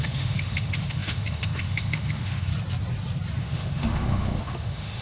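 Outdoor ambience: a steady, fluttering low rumble and a steady high hum, with a quick run of short high ticks between about one and two and a half seconds in, and a brief soft sound about four seconds in.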